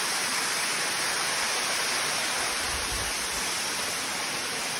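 Steady rush of falling water from a mountain waterfall or torrent, with a brief low rumble about three seconds in.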